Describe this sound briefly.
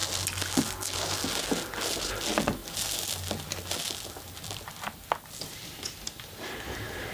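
Knife slicing down through the many thin layers of a chocolate crepe cake: soft crinkling and squishing, broken by scattered sharp clicks.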